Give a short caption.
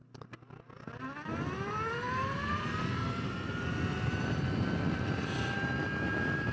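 Energica electric motorcycle pulling away and accelerating.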